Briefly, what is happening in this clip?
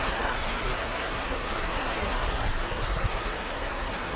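Ocean surf washing on a beach: a steady, even rushing noise with no distinct events.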